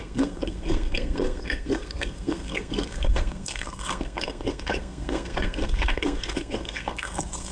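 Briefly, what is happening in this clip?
Crunching and chewing of battered deep-fried shrimp, many crisp irregular bites and crackles picked up close to the mouth, louder in places.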